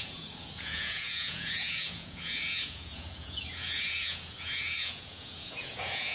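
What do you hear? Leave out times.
Parrots calling.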